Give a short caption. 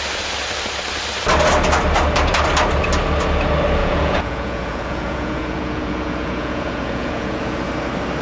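Concrete-forming work: a run of hammer blows on wooden concrete forms, a small gasoline engine running steadily, and wet concrete sliding out of a crane bucket into the forms.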